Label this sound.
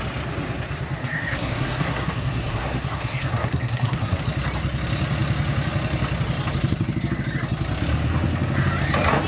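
truck engine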